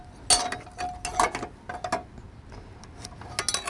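Metal speed square clinking and sliding against a pre-primed 12-gauge steel bulkhead foundation plate as the plate is marked to length: several light clinks spread through, some with a short faint ring.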